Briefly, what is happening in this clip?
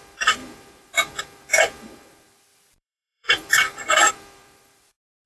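Light metallic clicks and taps from a twist drill bit worked by hand through the bolt holes of an aluminium T5 transmission housing to clear out debris. The clicks come in small clusters, each with a short ring.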